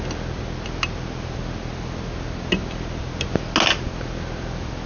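Small, sparse clicks and ticks of a whip-finisher tool and thread being worked at a fly-tying vise, with a brief, louder clatter about three and a half seconds in.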